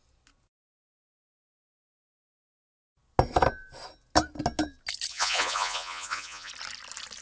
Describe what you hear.
Pouring Coffee (Several Times)
pour, cup